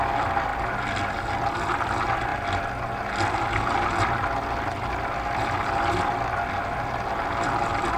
Sound effects > Natural elements and explosions
WATRMvmt-Blue Snowball Microphone, CU Swirling Nicholas Judy TDC
water, gurgle, Blue-Snowball, swirl, Blue-brand